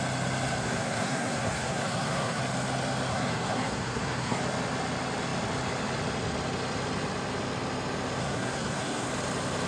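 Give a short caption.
A Cummins 5.9-litre inline-six diesel engine idling steadily, the power unit of an Al-Jon Super 400 logger/baler.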